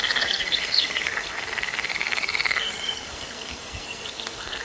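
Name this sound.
frog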